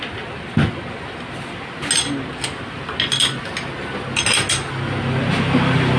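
Metal hand tools knocking and clinking against a motorcycle engine: one sharp knock about half a second in, then a scatter of short metallic clinks. A low steady hum comes up near the end.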